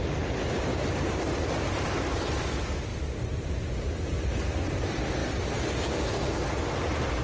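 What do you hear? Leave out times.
Sea waves breaking and washing up a beach, the surf rising and easing as the waves come in and draw back. Wind rumbles on the microphone underneath.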